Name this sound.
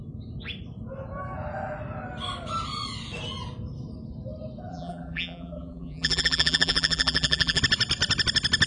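woodpecker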